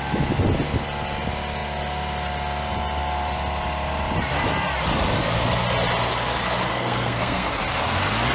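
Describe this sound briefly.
Engine of a Glencoe Scot Trak 8x8 UTV running as the vehicle drives.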